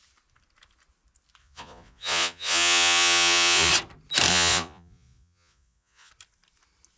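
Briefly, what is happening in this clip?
Cordless drill-driver running in short spells.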